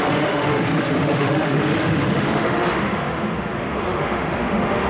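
Boeing F/A-18 Super Hornet's twin GE F414 turbofans in afterburner, a loud steady jet roar with crackling in the first three seconds. The crackle and the highest hiss then fade, and the roar eases a little.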